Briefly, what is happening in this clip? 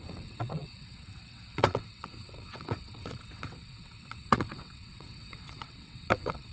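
Crickets chirring steadily in the background while cooking gear is handled on a camp table: a string of sharp clicks and knocks from a metal pan, gas stove and plastic containers.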